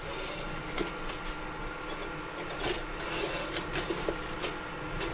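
Slices of toast lifted out of a pop-up toaster's slots: dry scraping and rustling with a few light knocks, heard twice, over a steady machine hum.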